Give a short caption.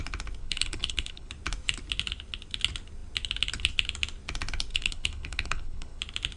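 Fast, continuous typing on a Roxy 65XT FE custom mechanical keyboard with SP-Star Vanilla switches, Domikey Hush keycaps, an FR4 leaf-spring plate and a stacked acrylic case.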